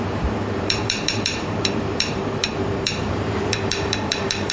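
About fifteen light, irregular clicks of a small metal spoon touching the plate as dots of sauce are dabbed on, coming faster near the end, over a steady low kitchen hum.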